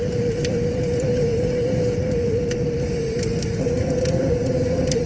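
Wood fire burning in a metal fire pit: a low, steady rumble of flames with a steady hum underneath, and sharp crackles and pops of the burning logs every second or so.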